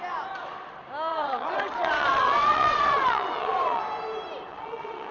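Spectators at an ice hockey game yelling together: several voices rise sharply about a second in, one long drawn-out shout carries for about a second, then the yelling fades back to crowd murmur.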